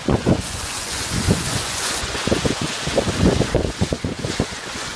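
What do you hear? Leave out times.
Car wading through deep floodwater.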